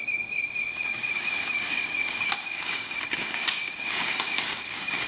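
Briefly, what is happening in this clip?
A night insect calling in one steady, unbroken high-pitched trill, with scattered rustles and snaps of brush from someone moving through the undergrowth.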